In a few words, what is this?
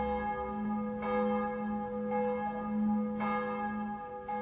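bell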